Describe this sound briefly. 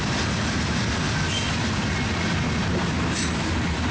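Freight train of open-top hopper cars rolling past close by, the wheels on the rails giving a steady low rumble.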